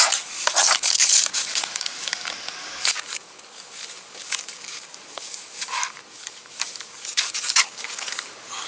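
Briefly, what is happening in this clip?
Honda Super Cub 110's roller drive chain clinking and rattling as gloved hands handle and fit it, with scattered sharp metal clicks and a few longer bursts of rattling.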